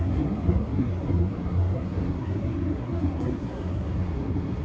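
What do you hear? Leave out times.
MTR M-Train electric multiple unit running through a tunnel and braking into a station: steady motor and wheel noise whose motor tones fall in pitch as it slows.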